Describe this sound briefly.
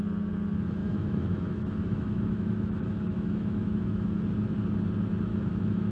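Kolb Firefly ultralight's two-stroke pusher engine and propeller droning steadily in cruise flight, with wind rushing past the open cockpit.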